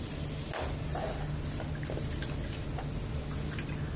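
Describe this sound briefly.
Light clicks and taps of handling as a painted CD and paintbrush are set down on a wooden floor.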